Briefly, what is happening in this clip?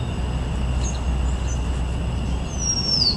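Small songbirds calling outdoors.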